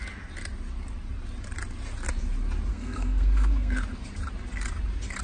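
Puppies biting and crunching dog biscuits: a string of short, sharp crunches over a low rumble that swells in the middle.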